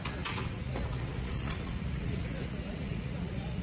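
Kubota ZK6 walk-behind tractor's single-cylinder engine idling steadily, with a couple of faint clicks about half a second in.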